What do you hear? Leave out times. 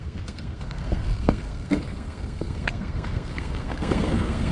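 E-mountain bike rolling along a dirt trail.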